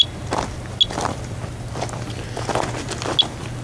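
Handheld Monitor 4 Geiger counter clicking out single counts: three sharp, high-pitched chirps spaced irregularly, a low count rate with the needle near zero, typical of background radiation. Footsteps crunch on wood-chip mulch between the clicks.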